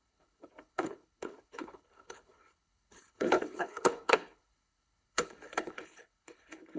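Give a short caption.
Hard plastic toy castle being handled: its plastic parts click, knock and rattle against each other in irregular bursts, including a yellow plastic piece being pushed into a doorway.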